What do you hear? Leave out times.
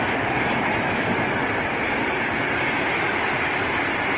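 The horn of an ALCO diesel locomotive sounds one long, loud blast as the passenger train approaches at speed.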